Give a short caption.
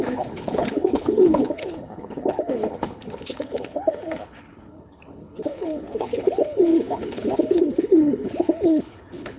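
Domestic pigeons cooing, low warbling coos following one another almost without a break.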